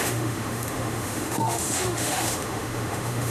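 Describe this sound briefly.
Kitchen knife slicing through thick deep-fried tofu (atsuage) with soft squishing cuts.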